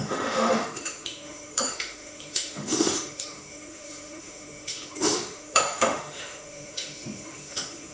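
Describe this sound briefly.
Spoons clinking and scraping against steel plates and bowls during a meal: a scatter of separate clinks and knocks over a faint steady hum.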